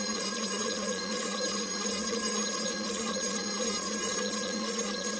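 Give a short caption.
PocketNC V2 desktop five-axis CNC mill cutting a blue workpiece: the spindle and end mill run steadily under load, with a constant hum and several steady high tones, and a faint high sound that switches on and off in an even pattern as the axes move.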